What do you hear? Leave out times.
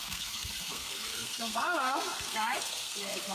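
Voices of people talking and calling, too indistinct to make out, in three short stretches over a soft steady hiss of trickling water.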